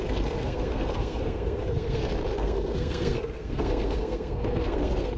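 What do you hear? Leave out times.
Mountain bike descending fast over a rocky, muddy trail: loud wind rush on the camera microphone, tyres rolling over stones, and the frame and parts rattling with many short knocks over bumps.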